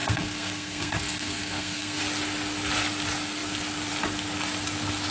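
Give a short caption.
Shrimp and scrambled egg sizzling in oil in a frying pan while a slotted spatula stirs them, with a few sharp taps and scrapes of the spatula against the pan. A steady low hum runs underneath.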